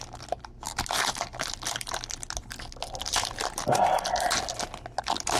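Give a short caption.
A foil trading-card pack wrapper being torn open and crumpled by hand: irregular crinkling and crackling with sharp tearing snaps.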